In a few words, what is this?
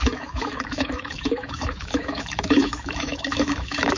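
liquid pouring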